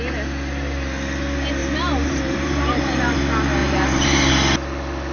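John Deere 1025R sub-compact tractor's three-cylinder diesel engine running steadily at a constant speed, with a brief hiss about four seconds in.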